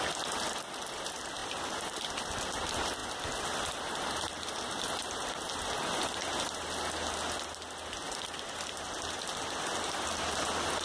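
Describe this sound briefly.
Rain falling steadily on trees, grass and bare dirt: an even hiss dotted with many sharp drop ticks.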